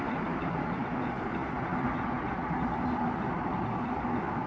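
Steady city road traffic noise: cars running along the street with a constant low hum, and no distinct single event.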